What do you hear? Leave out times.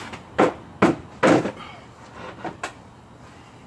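Sharp wooden knocks and clacks from a wooden face vise being fitted: the chop and the screw's handle knocking against the bench.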